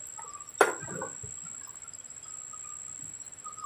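German mess kit's aluminium lid-pan set back on the pot with one sharp metal clack about a second in, over a steady high-pitched insect buzz with a few faint chirps.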